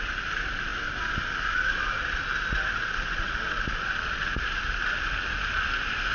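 Steady high whine from running model trains, with faint irregular clicks about once a second.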